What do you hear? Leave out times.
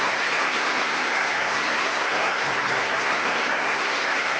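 Audience applauding: dense, steady clapping from a roomful of people.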